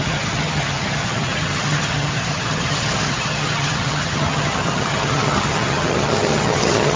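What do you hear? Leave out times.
Large bandsaw mill running with a steady hum and hiss.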